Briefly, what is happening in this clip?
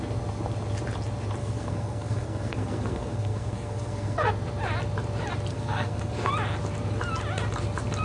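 Newborn Cairn Terrier puppies squeaking and whimpering in short, high-pitched cries that rise and fall.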